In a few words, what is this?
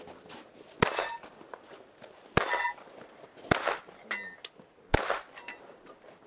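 shotgun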